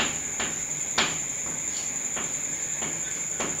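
Chalk writing on a blackboard: a handful of short taps and scrapes as letters are formed, over a steady high-pitched whine.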